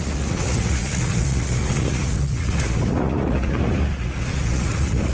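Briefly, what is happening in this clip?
Heavy wind buffeting the microphone while a mountain bike rolls fast down a wet gravel track, tyre noise from the gravel underneath.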